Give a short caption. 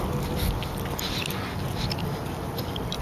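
2001 Pontiac Trans Am WS6's LS1 V8, fitted with a Texas Speed Torquer V2 camshaft, idling with a low, uneven rumble through long-tube headers and a Hooker Aero cat-back exhaust. A few light clicks sound over it.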